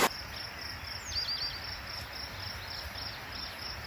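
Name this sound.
insect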